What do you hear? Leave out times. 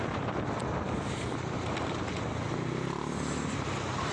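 Motorcycle engine running while riding along the road, its note shifting up and down a few times with the throttle.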